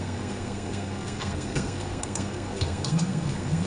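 A few scattered keystrokes on a computer keyboard, short light clicks, over a low steady hum.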